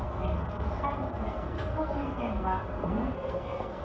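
JR Yamanote Line electric commuter train running, heard from inside near the driver's cab: a steady low rumble with a constant whine over it.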